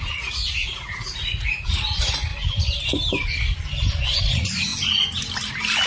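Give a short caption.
Small birds chirping over a low rumble.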